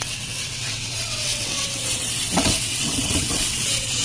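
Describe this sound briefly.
Rice and diced carrots sizzling in a hot aluminium pot, stirred with a spoon that scrapes and knocks against the pot.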